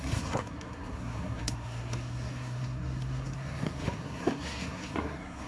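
Rustling and small clicks of a jacket and rucksack straps being handled and shifted, with a steady low hum of road traffic starting about half a second in.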